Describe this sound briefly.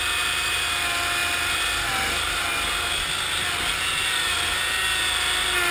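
The engine of a 1974 Cushman Trackster tracked vehicle running steadily as it drives, its pitch wavering slightly, heard close up from the driver's seat.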